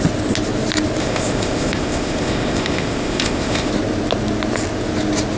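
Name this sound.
foil sachet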